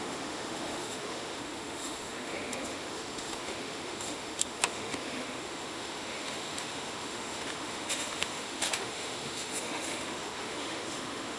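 Steady low hiss of bench room noise, with a few light, sharp clicks of small tools and parts being handled on a circuit board during the soldering-in of a surface-mount op-amp chip. The clicks come in two small clusters, about halfway through and again a little later.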